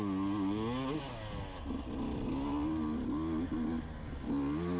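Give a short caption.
Sherco 125 enduro dirt bike engine under way, revving up and down again and again as the throttle is worked over rough ground.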